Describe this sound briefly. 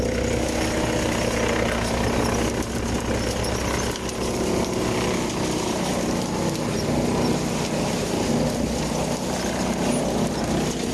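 Farmi CH27 PTO wood chipper, driven by a FiatAgri 115-90 tractor, running steadily under load as its feed roller pulls in brushy branches to be chipped. The engine and rotor drone carries on without a break and grows a little louder.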